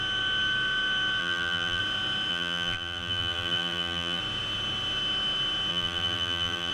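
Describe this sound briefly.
Hughes OH-6A Cayuse (Loach) helicopter in cruise flight, heard from inside the cockpit. The Allison T63 turboshaft gives a steady high whine over a low, evenly pulsing rotor and airframe rumble.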